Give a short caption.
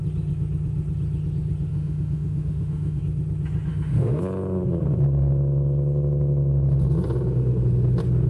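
Infiniti V6 engine idling steadily, heard from inside the car.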